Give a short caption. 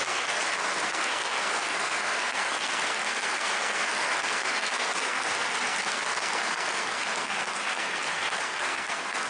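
Audience applauding in a concert hall.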